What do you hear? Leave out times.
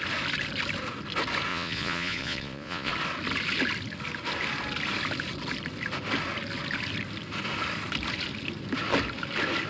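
Hands crushing a crumbly lump of dry concrete into shallow water in a plastic tub: continuous wet splashing and sloshing with gritty crumbling, broken by a few brief pauses.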